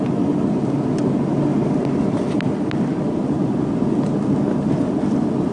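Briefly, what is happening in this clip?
Steady road and engine noise inside a moving vehicle's cabin, with three sharp clicks.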